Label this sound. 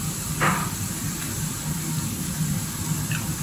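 frying food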